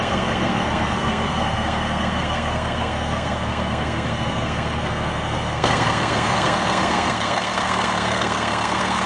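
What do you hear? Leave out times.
Semi truck's diesel engine idling steadily.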